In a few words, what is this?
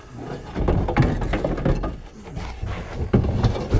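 aluminum ladder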